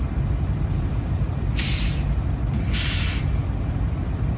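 Diesel-electric freight locomotives idling with a steady low rumble. Two short hisses of air come from their air system a little under two seconds in and around three seconds in, with a fainter hiss about a second in.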